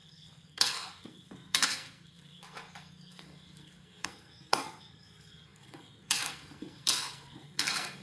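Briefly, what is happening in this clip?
Metal spatula and ladle scraping and clanking against a metal wok as glass noodles and vegetables are stir-fried, in irregular clusters of sharp scrapes and knocks with short pauses between. A low steady hum runs underneath.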